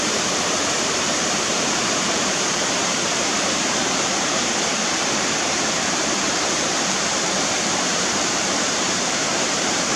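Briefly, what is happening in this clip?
Rocky river running over boulders and small cascades.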